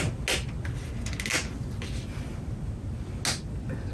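A large wafer host being broken by hand at the fraction of the Mass: four crisp snaps, three within the first second and a half and a fourth near the end.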